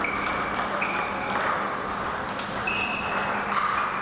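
Table tennis ball struck back and forth off bats and table in a rally: about five sharp ticks roughly a second apart, each with a short ringing ping. A low steady hum runs underneath.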